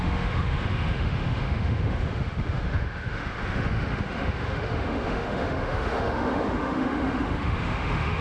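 Motorcycle engine running steadily as the bike rides along a street, with wind rushing over the microphone.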